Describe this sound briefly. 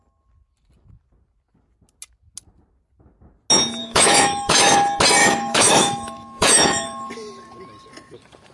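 Handgun shots at steel targets.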